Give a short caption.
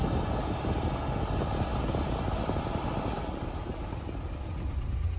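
A 1996 Honda Acty van's small three-cylinder engine idling with a steady low hum.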